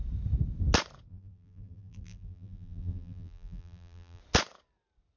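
Two pistol shots from a Cimarron 1851 Navy Richards-Mason conversion revolver in .38 Special, about a second in and again some three and a half seconds later. Between them comes a short sharp click as the single-action hammer is cocked. Wind rumbles on the microphone throughout.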